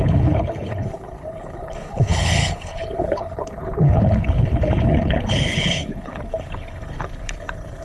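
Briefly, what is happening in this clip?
A diver breathing through a regulator underwater.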